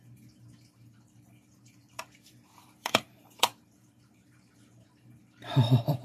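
A handheld craft punch clicking three times as it cuts small shapes out of a nail-polish strip: a light click, then two sharp loud ones about half a second apart. A voice starts near the end.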